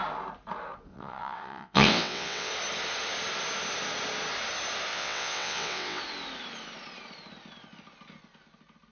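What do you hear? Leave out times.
Sharp knocks and clatter of a wooden strip being handled and set against the fence of a sliding compound miter saw, with a brief scrape.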